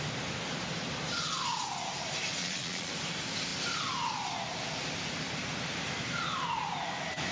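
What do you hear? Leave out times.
Blast furnace cast house during tapping: a steady low industrial rumble.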